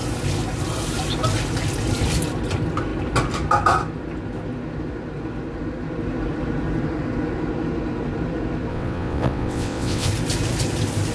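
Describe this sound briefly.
Tap water running and splashing into a stainless steel sink while a frying pan is rinsed under the stream by hand.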